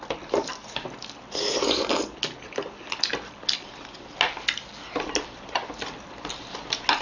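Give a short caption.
Chopsticks clicking and tapping against ceramic plates and soup bowls while momos are picked up and dipped.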